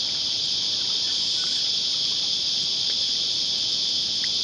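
A chorus of cicadas: one loud, steady, high-pitched buzz that does not let up.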